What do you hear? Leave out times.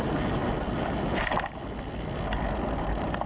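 Steady rush of wind on a moving camera's microphone, mixed with tyres rumbling and rattling over a gravel track.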